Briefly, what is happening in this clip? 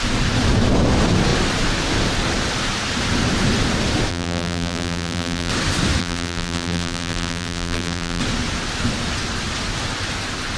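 Steady rain hissing.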